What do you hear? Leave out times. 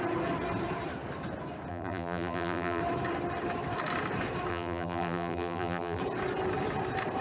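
Historic N3 tram under way: steady running rumble and rattle of the car body and wheels on the rails, with a whine from the traction motors and gears that climbs slowly in pitch as the tram gathers speed.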